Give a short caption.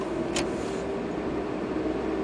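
Car driving on a city road, heard from inside the cabin.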